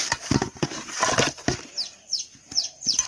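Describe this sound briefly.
Hands handling wet fish in a metal bowl of water: a series of separate wet slaps and knocks.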